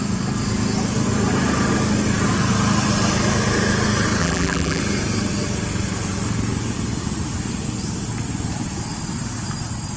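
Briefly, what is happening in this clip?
Motor vehicle engine going by in the background.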